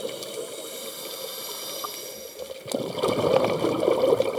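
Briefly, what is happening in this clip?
Scuba diver breathing through a regulator underwater.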